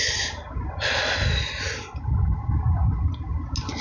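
A person sniffling and breathing hard through the nose after crying: a short noisy breath at the start, a longer one of about a second soon after, and another just beginning at the end, over a low rumble.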